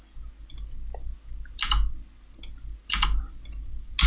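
A computer mouse clicking: about five separate sharp clicks spread irregularly across a few seconds.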